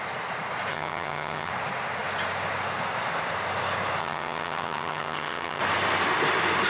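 Diesel-hauled passenger train behind a DD51 locomotive running past, growing steadily louder as it nears. Its wheels click over rail joints about every second and a half.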